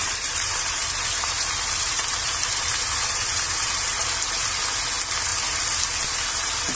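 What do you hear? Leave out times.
Cabbage, carrots and liquid sizzling steadily in a wok beneath a pile of rice vermicelli noodles.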